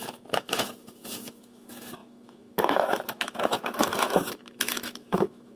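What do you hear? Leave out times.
Sealed trading card packs in foil and wax-paper wrappers crinkling and rustling as they are handled and lifted out of a cardboard box.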